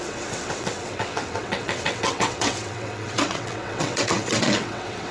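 Irregular light clicks and taps of kitchen containers being handled at a countertop, with a few louder knocks about four and a half seconds in.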